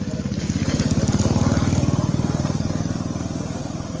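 A small vehicle engine passing by, a fast low pulsing that grows louder to a peak about one and a half seconds in and then fades away.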